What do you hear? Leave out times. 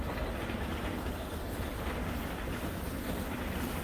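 Freight train of autorack cars rolling past with a steady rumble, its wheels clacking over the rail joints.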